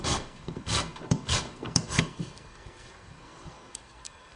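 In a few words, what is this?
file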